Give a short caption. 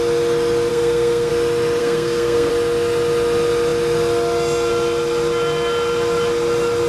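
Table-mounted wood router running at speed with a steady, loud whine while a wooden handle blank is fed along the fence past the bit.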